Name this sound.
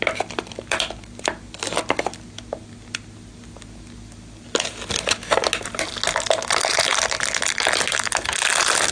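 plastic tray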